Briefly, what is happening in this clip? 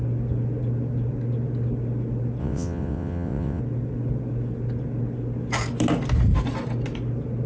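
A steady low hum with a few short knocks and bumps of handling at the soldering bench.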